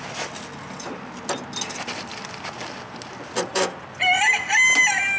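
A rooster crowing once, a single drawn-out call starting about four seconds in, over a few faint clicks and knocks of a lawn tractor's parking brake being set.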